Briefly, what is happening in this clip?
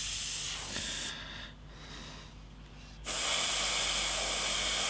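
Gravity-feed airbrush spraying paint in long passes, a steady airy hiss that stops and restarts several times as the trigger is released and pulled again between passes.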